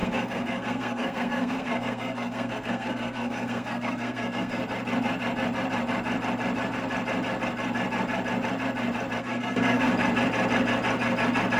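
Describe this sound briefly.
Bench-top mill-drill cutting dry into a cast iron Cat 3406 flywheel with an end mill.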